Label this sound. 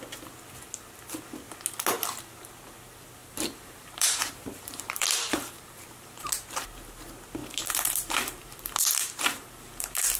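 slime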